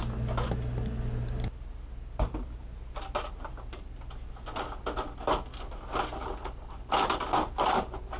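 Plastic parts of an Epson WF-3640 printer's housing clicking and knocking as they are handled and fitted into place, with a cluster of louder knocks about seven seconds in, over a steady low hum.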